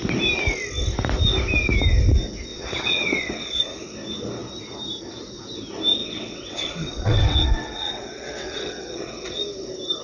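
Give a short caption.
Outdoor ambience: insects chirring steadily.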